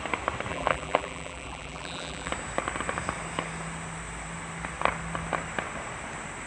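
Fireworks display: scattered sharp cracks and pops of bursting shells at irregular intervals, with a faint low steady hum under it from about three to five and a half seconds in.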